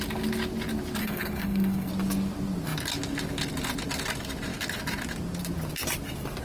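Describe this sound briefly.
Small metal parts, screws and Allen keys clinking and clicking on a wooden workbench as a desktop CNC kit's aluminium frame is put together by hand, with scattered sharp taps, two of them louder.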